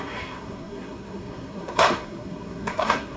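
Chef's knife slicing almonds on a wooden cutting board: a faint tick, then two sharp knocks of the blade on the board about a second apart.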